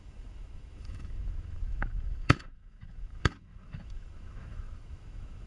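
Two shotgun shots about a second apart.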